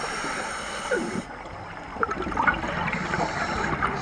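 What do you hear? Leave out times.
A scuba diver's regulator breathing, heard underwater: a steady hiss and gurgle.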